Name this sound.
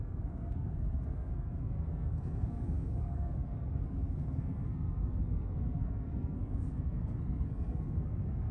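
car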